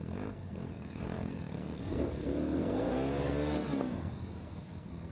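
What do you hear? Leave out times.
Dirt bike engines running with a steady low note and revving in swells.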